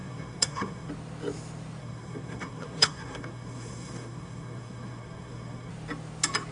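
Wrench clicking against the hex head of the steel screw on a home-made aluminium Glock rear sight pusher as the screw is tightened by hand: a handful of scattered short metallic clicks, a close pair near the end, over a steady low hum.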